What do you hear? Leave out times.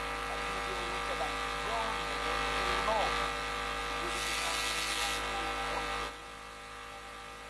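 Electrical mains hum and buzz on the audio feed, made of many steady tones at once.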